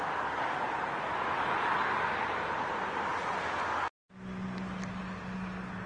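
A steady wash of outdoor background noise that cuts out suddenly about four seconds in. After the break comes a quieter, steady low hum.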